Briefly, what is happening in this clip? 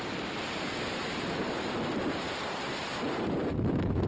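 Freefall wind rushing loudly over the camera's microphone.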